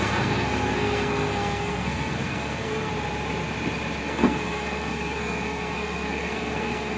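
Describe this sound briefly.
Komatsu PC mini excavator's diesel engine running steadily under hydraulic work, with a few sharp knocks.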